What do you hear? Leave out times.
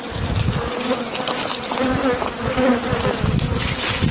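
Many honeybees buzzing around a disturbed hive, the buzz rising and falling in pitch as bees fly past close by.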